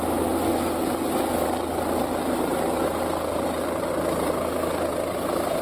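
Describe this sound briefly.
Bell 407 helicopter's single turboshaft engine and rotor running continuously: a steady turbine whine over rotor drone.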